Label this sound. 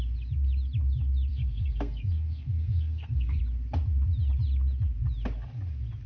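bird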